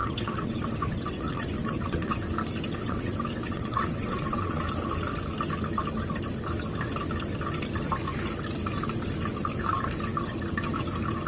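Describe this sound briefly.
Aquarium filter running: a steady trickling and splashing of water, dotted with many small drips.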